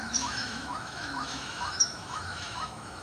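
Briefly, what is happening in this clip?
Birds calling from trees: long runs of rapid, high, thin notes over a steady series of lower chirps.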